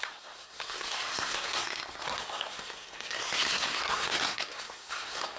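Frosted plastic shower curtain liner rustling and crinkling as hands unfold and shake it out, with many sharp crackles; loudest about three and a half to four and a half seconds in.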